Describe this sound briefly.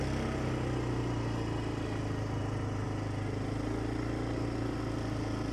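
Quad bike (ATV) engine running while being ridden, its pitch rising and falling as the throttle changes.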